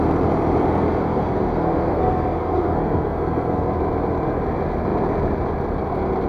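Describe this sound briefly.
Motor scooter's small engine running under way, with a steady rush of wind and road noise.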